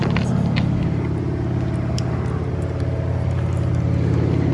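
A car engine idling steadily at an even pitch, with a few faint clicks over it.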